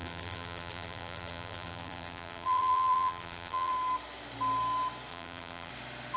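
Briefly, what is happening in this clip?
Bobcat S450 skid-steer loader's engine running steadily under work.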